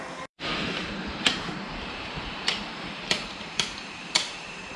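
Five short, sharp clicks, irregularly spaced about half a second to a second apart, over a faint steady hiss; the sound cuts out briefly about half a second in.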